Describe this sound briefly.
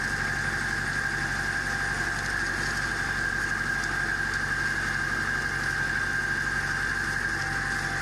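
IMT 560 tractor's diesel engine running steadily under load while pulling a disc harrow through soil.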